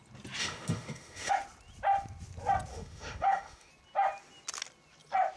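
A border collie barking: about six short, sharp barks a little over half a second apart, starting nearly one and a half seconds in.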